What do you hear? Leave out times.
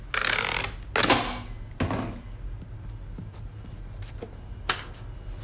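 Cardboard box being handled and sealed with a handheld packing-tape dispenser: a few knocks of the box and its flaps.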